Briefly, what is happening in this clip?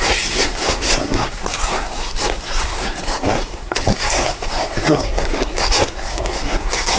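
Shaved ice being crunched and chewed in a steady stream of crackles, with a metal spoon scraping through the ice in a metal pan.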